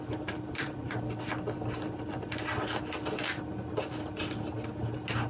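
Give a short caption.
Hands kneading almond flour into butter for a pie-crust dough in a metal cake pan: faint, irregular crumbly rustles and soft scratchy clicks, over a faint steady hum.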